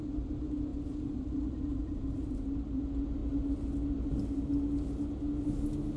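Deep, steady rumble with a held low drone tone on top, slowly swelling in level.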